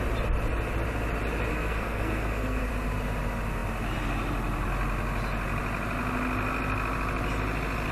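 Diesel engine of an older backhoe running steadily while it clears snow, a continuous low rumble without clear changes in pitch.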